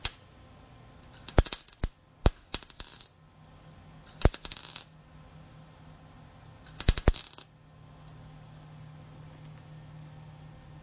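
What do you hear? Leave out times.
MIG welder tacking a steel patch panel into a rusted windshield A-pillar and cowl.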